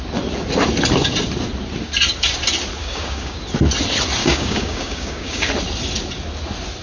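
A rake scratching and scraping through sand in irregular strokes, with one sharp knock about three and a half seconds in.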